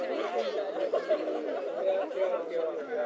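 Chatter of a group of people talking at once, several voices overlapping with no single speaker standing out.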